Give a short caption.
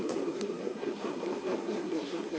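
A steady low drone from a running appliance.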